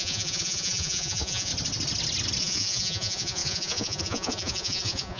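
A singing insect's high, fast, evenly pulsing trill, running steadily, with two faint short chirps about four seconds in.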